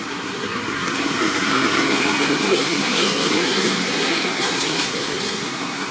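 Engine noise of a passing motor vehicle, swelling over about two seconds and then slowly fading.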